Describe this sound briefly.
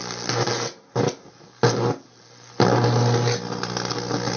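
High-voltage transformer buzzing as 590 V drives current through a water-soaked pencil, with crackling and sharp pops of electrical arcing and burning through the graphite.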